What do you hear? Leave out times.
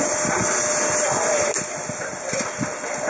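Scotch fillet steaks sizzling on a hot barbecue grill plate as they are turned with metal tongs.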